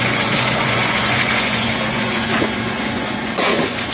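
Coal dust pellet press running with a steady low hum. A short, loud sound cuts in near the end.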